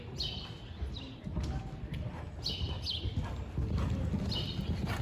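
Horse cantering on sand footing: muffled hoofbeats that grow louder about three and a half seconds in as it comes closer.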